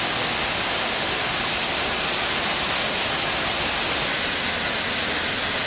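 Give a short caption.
Waterfall cascading down a cliff into a pool: a steady, even rush of falling water.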